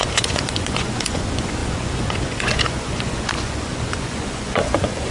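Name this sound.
plastic bag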